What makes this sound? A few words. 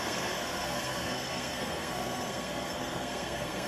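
aircraft engine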